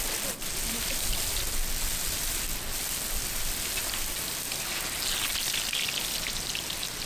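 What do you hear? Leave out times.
Boorsok dough pieces frying in hot oil.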